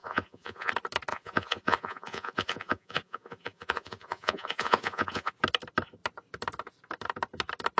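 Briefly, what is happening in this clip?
Fast, continuous typing on a mechanical keyboard.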